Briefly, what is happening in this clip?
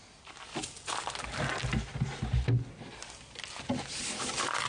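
A Drifta rear storage drawer being slid out on its Teflon runners and lifted out of the cabinet: irregular scraping and knocking.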